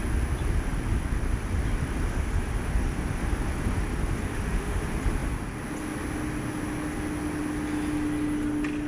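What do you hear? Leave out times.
Comfortmaker SoftSound central air conditioner condensing unit running in cooling mode, shortly after starting up: its fan blows a steady rush of air up through the top grille, with a low rumble.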